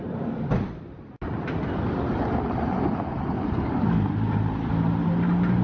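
Road traffic noise with a large vehicle's engine running as a low steady hum. The sound drops out abruptly about a second in and comes back louder.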